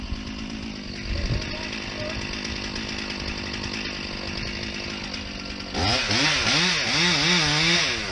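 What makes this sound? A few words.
chainsaw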